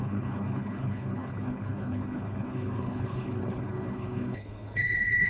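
Microwave oven running with its steady hum while cooking. Near the end the hum drops away as the cooking cycle finishes, and one long high beep sounds to signal the end of the cycle.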